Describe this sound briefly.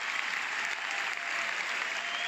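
A large audience applauding steadily, with cheering voices calling out over the clapping.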